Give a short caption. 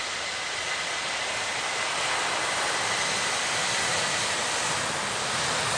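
Surf washing on the shore and wind buffeting the microphone.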